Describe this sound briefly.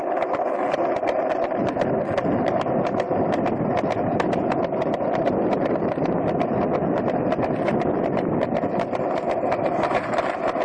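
Skateboard wheels rolling steadily over a concrete sidewalk: a constant rolling drone with frequent short clicks as the board runs over the slabs.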